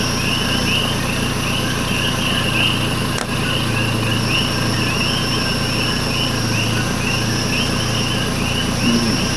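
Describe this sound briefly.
Night chorus of insects and frogs: a dense, steady run of short high chirps.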